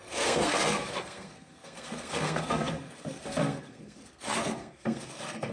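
Rusty metal wheelbarrow loaded with bricks being tipped up, the bricks sliding out and dropping onto the ground, in several loud stretches of knocking and scraping.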